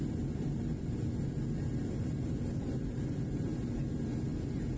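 Jet airliner cabin noise during the climb after takeoff: a loud, unbroken low rumble of engines and rushing air, with a steady low hum running through it.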